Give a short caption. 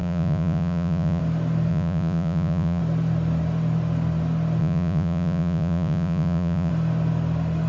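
A steady low machine hum with a faint regular pulsing beneath it, plus a few light clicks.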